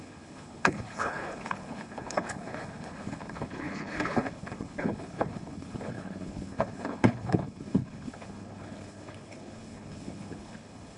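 Irregular clicks, knocks and rustling as a caught fish is clipped onto a homemade tennis-ball stringer with metal shower clips in a kayak. The sharpest knocks come about a second in and again around seven to eight seconds in.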